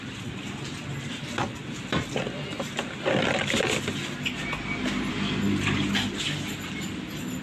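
A few sharp clinks and knocks, with a quick cluster of them about three seconds in, as chunks of white food are handled and dropped into a steel bowl of water.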